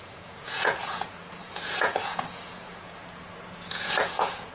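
Chef's knife slicing a white cabbage into thin strips on a wooden cutting board: a handful of sharp, unevenly spaced knocks as the blade cuts through and meets the board.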